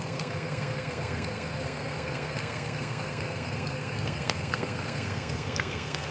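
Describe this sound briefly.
Tofu sisig and an egg sizzling in a hot frying pan, over the steady hum of an induction cooktop's cooling fan.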